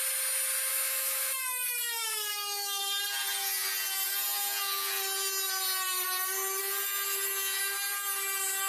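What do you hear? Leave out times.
Wen rotary tool in an Edgetune Pro II sharpener running at a steady high whine as its grinding stone is run along a snowboard's steel edge.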